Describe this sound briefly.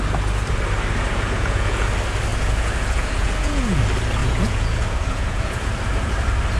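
Ford Ranger Raptor pickup crawling along a muddy track, heard inside the cab: a steady low engine rumble under the noise of tyres working through mud and puddles.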